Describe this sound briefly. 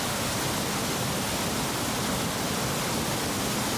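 Water pouring over a low dam spillway and crashing onto rocks: a loud, steady rush of white water.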